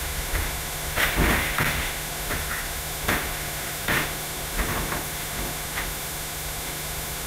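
Scattered short clicks and light knocks, about seven at uneven spacing and bunched in the first two seconds, over a steady low rumble and a faint steady hum.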